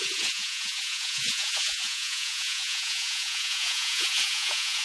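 Green mango pieces frying in a metal wok over a gas flame: a steady, even sizzling hiss.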